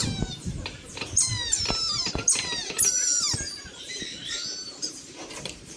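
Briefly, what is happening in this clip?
Brahminy kite calling.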